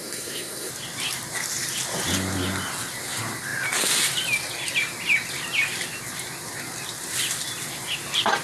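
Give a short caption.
Small birds chirping steadily in the background.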